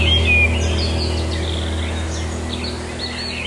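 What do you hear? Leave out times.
Birds chirping over a low steady hum.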